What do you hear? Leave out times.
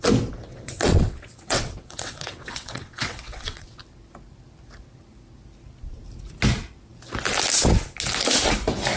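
Hands squishing, folding and stretching a glossy slime: rapid sticky crackles and little pops of air trapped in the slime.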